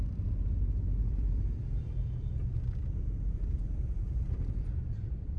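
Steady low rumble of a car driving slowly, heard from inside its cabin as it rolls onto a ferry's vehicle deck.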